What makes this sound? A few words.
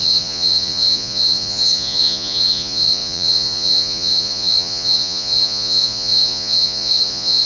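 insects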